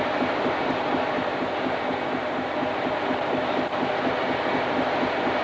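Loud, steady running of a trawler's engines and deck machinery, with a fast, even flutter and no let-up.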